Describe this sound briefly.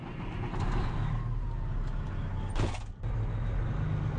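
Clicks and knocks as someone climbs into a semi truck cab.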